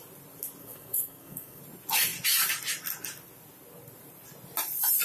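Spatula scraping under a cooked rava adai on a flat tawa to lift it off, with a few light clicks and knocks of kitchenware, including a small cluster near the end as it goes onto a steel plate.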